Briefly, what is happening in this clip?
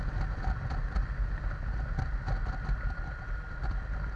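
Junak motorcycle engine running steadily at cruising speed, mixed with wind and road noise.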